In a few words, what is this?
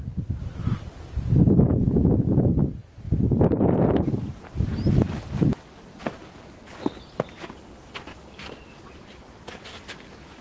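footsteps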